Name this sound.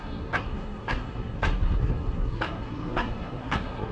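footsteps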